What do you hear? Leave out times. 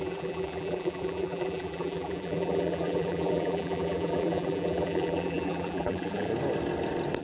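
A 1/4 hp bench drill press running steadily as it spins a Thermodyne Ultra Core 24 permanent-magnet alternator on its spindle.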